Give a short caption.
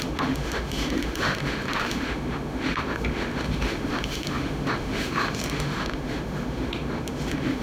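Biting and chewing a packed cornstarch block: irregular soft crunches and crackles.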